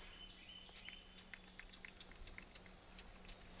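A steady, high-pitched insect chorus droning without a break, with a few faint ticks over it.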